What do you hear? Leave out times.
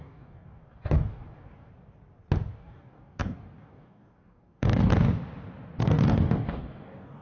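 Aerial firework shells bursting.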